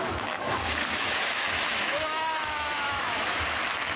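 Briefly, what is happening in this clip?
Aerial fireworks bursting in a dense, continuous barrage of crackles and low booms.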